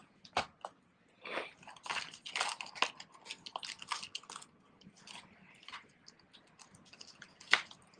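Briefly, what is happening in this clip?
Crinkling and rustling of a plastic padded mailer and bubble-wrap pouch being handled and opened, in irregular crackly bursts.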